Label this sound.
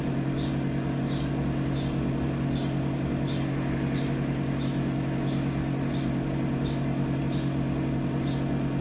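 bird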